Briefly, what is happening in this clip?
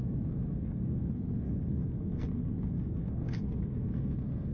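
Steady, loud, low rumble inside the cabin of an Airbus A330-203 in flight, from its GE CF6-80E1A3 turbofan engines and the airflow over the fuselage.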